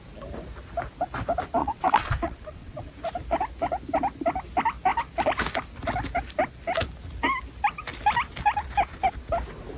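Two guinea pigs fighting for dominance: a fast run of short squeaks, several a second, mixed with sharp clicks of teeth chattering. The squeaks go higher in pitch for a couple of seconds near the end.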